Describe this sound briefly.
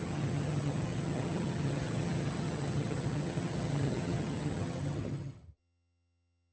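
Steady drone of large air-handling units and blowers in a machine room.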